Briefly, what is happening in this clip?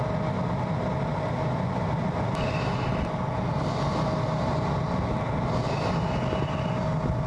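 Steady jet aircraft noise in flight.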